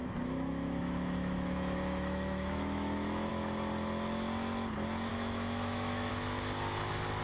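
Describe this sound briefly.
Chevrolet Camaro stock car's engine at race speed on a dirt oval.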